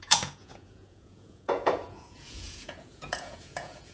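Sharp clacks and knocks of kitchen utensils against a wooden rolling board, the loudest about half a second in. In between comes a soft rubbing as a hand spreads oil over the board.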